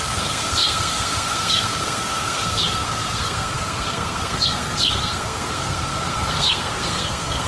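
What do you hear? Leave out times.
Birds chirping in short, repeated, irregular calls, over a low rumble of wind on the microphone. A faint steady high tone runs underneath.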